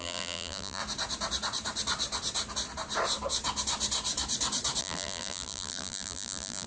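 Paper blending stump rubbing pastel pencil into drawing paper in quick back-and-forth strokes, about five a second, faint. The rubbing starts about half a second in.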